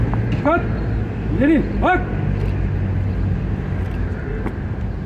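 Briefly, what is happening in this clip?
Open-air town-square ambience with a steady low rumble of road traffic.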